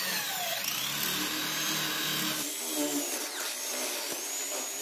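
Electric hand drill boring a 1-inch hole through two stacked pieces of laminate-faced plywood: the motor's whine and the bit's cutting noise start abruptly, wavering in pitch as the load on the bit changes.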